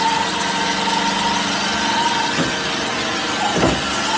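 Robot vacuum cleaner running steadily, a continuous motor hum and brush hiss, with a light knock about three and a half seconds in.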